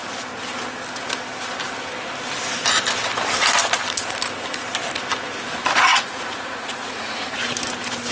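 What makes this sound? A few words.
sewing clips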